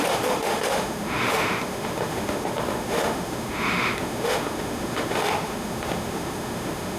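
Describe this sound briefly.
Clicking and clacking of a hand-cast polyurethane-resin Icosaminx twisty puzzle being turned by hand.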